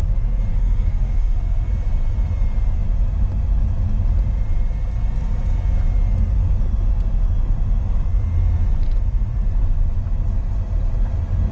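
A car's cabin noise while driving on an asphalt road: a steady low rumble of the engine and tyres. The sound drops out for a moment near the end.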